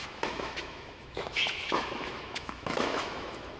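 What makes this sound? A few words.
tennis ball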